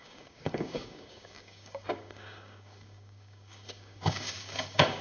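Someone going through an open refrigerator: a few knocks and clatters as things are moved about inside, the loudest about four and a half seconds in. A steady low hum sets in about a second in.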